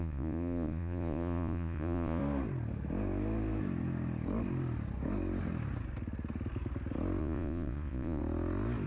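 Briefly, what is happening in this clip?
KTM 250 SX-F dirt bike's single-cylinder four-stroke engine under hard riding, its pitch rising and falling again and again as the throttle is opened and closed.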